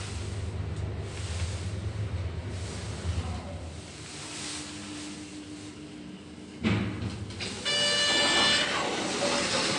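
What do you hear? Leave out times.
1992 Semag traction elevator car travelling between floors.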